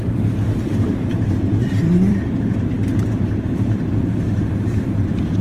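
Supermarket refrigerated display case running with a steady low hum.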